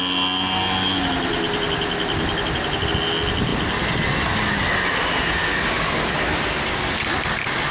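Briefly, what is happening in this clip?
Road traffic of cars idling and creeping forward in a queue, a steady engine-and-tyre rumble.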